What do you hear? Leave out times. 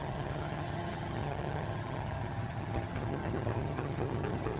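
Hitachi Zaxis 48U mini excavator's diesel engine running steadily with a low hum while the machine digs and lifts a bucket of soil.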